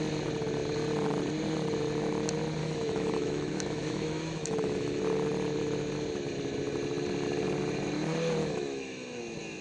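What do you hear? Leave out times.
Snowmobile engine running at cruising speed along a trail, its pitch rising and dipping with the throttle.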